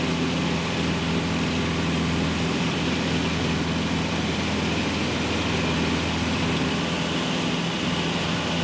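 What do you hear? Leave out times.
Cessna 150's four-cylinder Continental O-200 engine and propeller heard from inside the cabin in flight: a steady drone whose pitch shifts slightly now and then.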